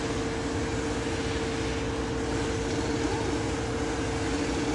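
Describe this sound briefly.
Car-wash machinery running with a steady hum, along with the hiss of foam and water being sprayed onto a car.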